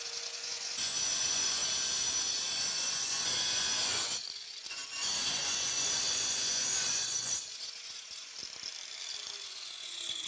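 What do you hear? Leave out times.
Angle grinder spinning up and cutting through a plastic drum, biting loudest in two long passes.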